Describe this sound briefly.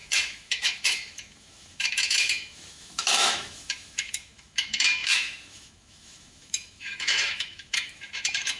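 Small metal bicycle parts clicking and clinking in irregular bursts as a mudguard stay, washer and nut are handled and fitted onto a bicycle's rear axle by hand.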